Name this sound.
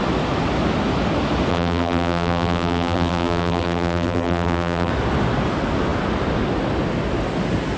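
stream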